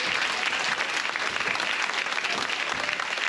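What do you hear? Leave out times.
A large audience applauding: many people clapping steadily and densely.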